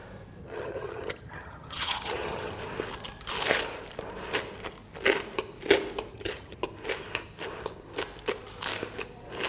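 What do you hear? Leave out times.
A person eating crisp Indian food close to the microphone: crunchy bites and chewing, with many small crackles and a few louder crunches scattered through.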